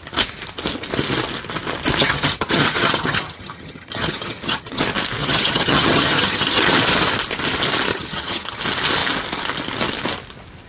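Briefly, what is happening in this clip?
Clear plastic bag crinkling and rustling in irregular bursts as stacks of trading cards are worked out of it and set down.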